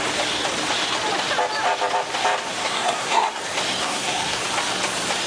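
Steam engine running with a steady hiss of steam. Short broken pitched sounds come in between about one and a half and three and a half seconds in.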